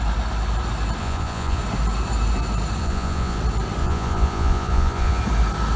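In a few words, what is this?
diesel train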